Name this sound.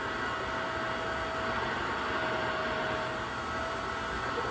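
vacuum cleaner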